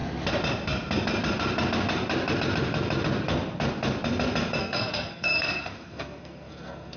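Hydraulic breaker on a Kubota mini excavator hammering through the last rock of a tunnel face: a fast, even run of metallic strikes, several a second, that starts about half a second in and stops about 6 seconds in, over the machine's steady low engine hum.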